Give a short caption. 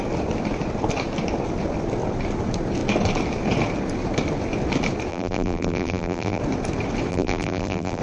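Steady rumble and hum of a large airport terminal hall, with scattered sharp clicks and taps.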